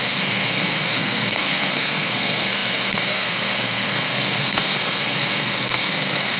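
Four sharp computer mouse clicks, spaced about a second and a half apart, over a steady hiss with a faint high-pitched whine.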